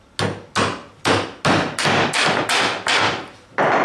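A hammer tapping a steel threaded rod (all-thread) through a drilled hole in the stacked wooden crutch pieces: about ten short taps, coming faster in the middle, until the rod comes out the other side.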